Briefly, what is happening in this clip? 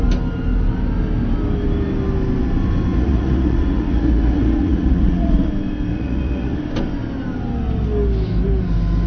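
JCB Fastrac tractor's diesel engine and drivetrain heard from inside the cab while driving: a steady low rumble with a whine that rises and falls in pitch as the tractor speeds up and slows.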